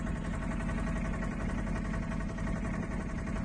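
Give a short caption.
Passenger motorboat's engine running steadily at cruising speed, with a constant low drone and the rush of water and wind under it.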